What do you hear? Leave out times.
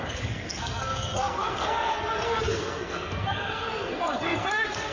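Basketball game in a gym that echoes: the ball bouncing on the hardwood court amid shouting spectators and players.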